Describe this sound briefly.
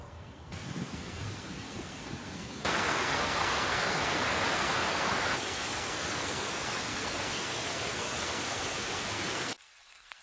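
Waterfall: a steady rush of falling water.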